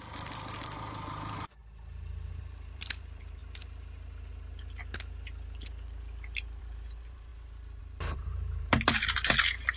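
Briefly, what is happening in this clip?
A car tyre slowly rolling over and crushing things in a run of short clips: dry pasta nests crackling and crunching, sealed snack packets bursting with several sharp pops, and eggs cracking, with a low rumble underneath.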